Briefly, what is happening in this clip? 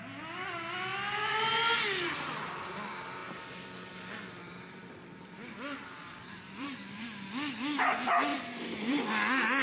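Small two-stroke nitro glow engine (HPI T-15) of a remote-control car, its pitch rising and falling as it speeds up and slows down.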